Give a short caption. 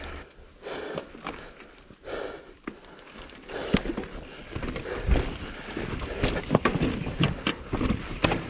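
Mountain bike riding down a rough, rocky trail: a dense, irregular run of knocks, clatters and rattles as the tyres, chain and frame hit rocks, over a steady noise of rolling and riding.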